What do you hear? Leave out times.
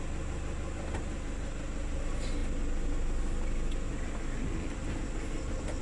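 Vehicle engine and running gear heard from inside the cab while it drives slowly on a dirt track, a steady low rumble.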